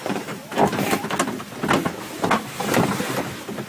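A few faint, irregular knocks and rustles from someone getting up and moving about while handling a phone.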